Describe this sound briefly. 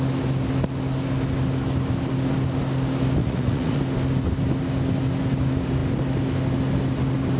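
Outboard motor of a long wooden river launch running steadily at cruising speed, a constant drone.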